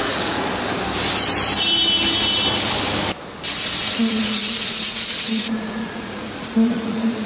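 Aerosol spray-paint can hissing in two long sprays of about two seconds each, with a short break between them.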